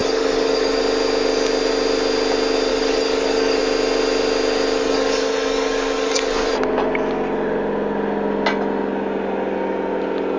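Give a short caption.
Miele Grandiosa washing machine spinning a load of towels and a bath mat at high speed in its final 1500 rpm spin: a steady motor whine over a rushing hum.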